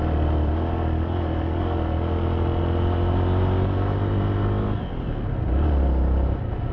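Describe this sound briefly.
Honda XR250 Baja's single-cylinder four-stroke engine under way on a gravel road, heard from the bike itself.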